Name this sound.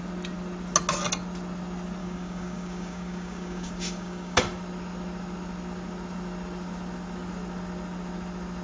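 ladle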